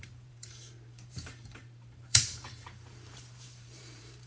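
Light clicks and taps from hands handling equipment at a desk, with one sharp click about two and a half seconds in, over a steady low hum.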